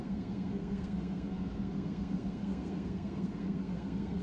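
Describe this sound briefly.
Cabin noise inside a Boeing 737-800 taxiing after landing: a steady low drone and rumble from the idling engines and the rolling airframe, with a constant hum and no change in level.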